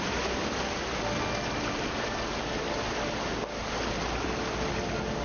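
Rushing brown floodwater, a loud steady noise of torrential water, which dips briefly about three and a half seconds in.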